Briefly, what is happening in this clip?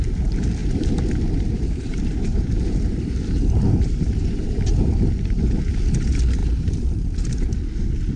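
Mountain bike riding down forest singletrack: a steady low rumble of tyres and wind on the microphone, with scattered rattles and clicks from the bike over the rough ground.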